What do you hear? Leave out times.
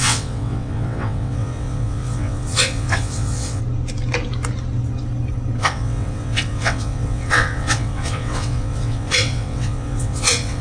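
A plastic rice paddle knocking and scraping against a glass pot while thick champorado (chocolate rice porridge) is stirred.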